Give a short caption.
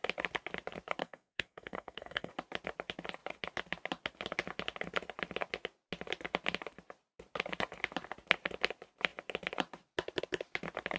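Typing on a Lofree Edge ultra-low-profile mechanical keyboard with Kailh POM 2.0 switches and PBT keycaps: a fast, continuous run of key clicks, broken by a few brief cuts.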